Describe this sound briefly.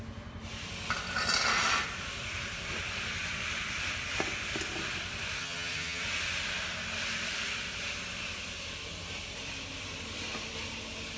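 Steady workshop background noise: an even hiss over a low hum.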